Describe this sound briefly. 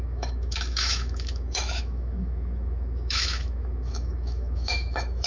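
Metal spoon scraping and clinking against a ceramic dish while scooping graham cracker crumb crust, in short, irregular strokes.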